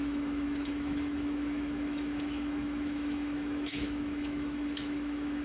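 Gerber MP600 multi-plier being flicked to slide its plier heads out: a few light metal clicks, then two sharp clacks about three and a half and four and a half seconds in as the heads shoot out and catch. A steady low hum runs underneath.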